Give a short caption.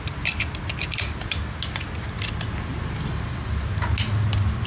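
Light plastic clicks and taps as a double wall socket's plastic face cover is handled and pressed onto its mounting.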